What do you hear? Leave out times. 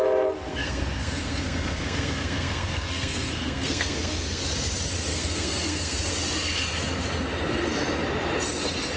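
Amtrak GE P42DC Genesis locomotive sounding its multi-note air horn in four blasts.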